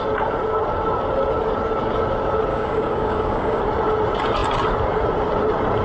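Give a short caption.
A bicycle in motion on a paved trail: a steady mechanical whir with a constant hum from the drivetrain and tyres, broken by a few brief louder rattles or bumps.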